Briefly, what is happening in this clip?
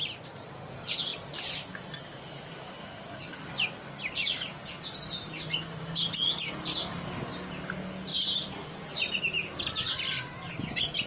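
Young blackthroat (black-throated canary) singing in phrases of quick, high chirps and trills, with short pauses between phrases.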